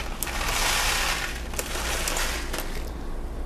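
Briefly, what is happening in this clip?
Dry rice being scooped from a plastic bag with a measuring cup and poured into a steel bowl.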